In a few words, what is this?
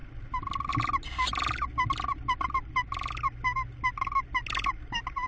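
tawny owl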